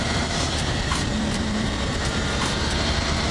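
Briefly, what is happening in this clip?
A 2011 Yamaha R1's crossplane inline-four engine running steadily as the sportbike is ridden at speed, mixed with a steady rush of wind.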